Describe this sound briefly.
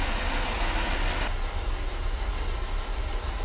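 Steady low rumble with hiss, the background noise of an unattended camera's microphone.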